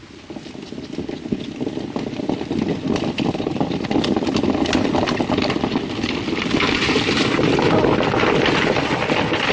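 Hoofbeats of a group of horses galloping, growing steadily louder as they come closer, loudest near the end, then cutting off suddenly.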